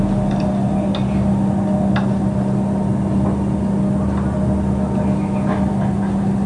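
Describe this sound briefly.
Scattered light clicks and taps of a hand screwdriver working screws into the plastic front cabinet of a CRT TV as its power switch is fitted, over a steady low hum.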